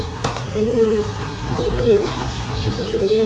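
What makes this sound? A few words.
dove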